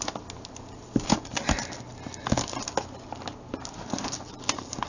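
A heavy-duty cardboard box being pried and ripped open with a dildo jammed into it: irregular scrapes, crackles and knocks of stiff cardboard.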